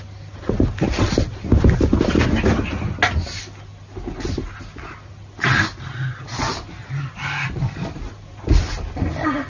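A pug breathing noisily and scuffling as it plays with a cat, in irregular bursts that are loudest about one and a half to two and a half seconds in, over a faint steady low hum.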